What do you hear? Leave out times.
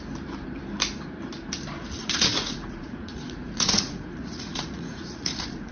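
Close-miked eating: crisp papad crunched between the teeth with chewing and mouth clicks, a dozen or so sharp crunches at irregular intervals over a steady low background hum.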